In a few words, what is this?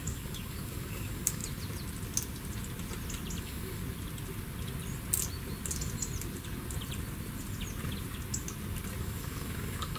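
bird pecking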